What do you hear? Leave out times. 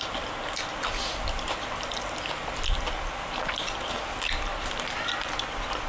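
Close-up chewing and mouth sounds of a person eating gado-gado, with scattered small clicks and a few louder brief knocks from a spoon scooping the food on its paper wrapping.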